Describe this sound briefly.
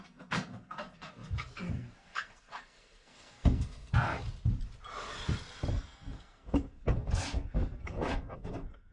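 Hands working a chrome shower-valve trim plate onto a tiled wall: scattered clicks and knocks of metal and fingers against the plate and tile, rubbing, and two stretches of low rumbling handling noise.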